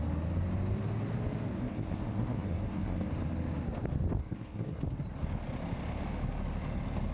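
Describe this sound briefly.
Diesel engine of a loaded logging truck running under load as the truck drives through deep mud.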